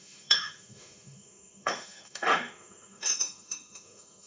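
A spoon clinking and scraping against a bowl while thick fresh cream is scooped in: about five short, sharp knocks at irregular intervals.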